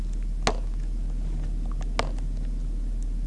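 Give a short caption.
A steady low hum with a few scattered sharp clicks.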